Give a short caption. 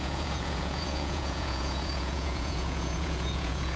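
Heavy Caterpillar diesel engines of a 630B scraper and D7E pusher dozer running steadily under load, a constant deep drone with a broad rushing noise over it, likely wind on the microphone.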